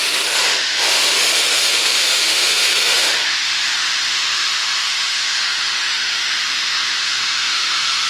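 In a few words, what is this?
balloon burner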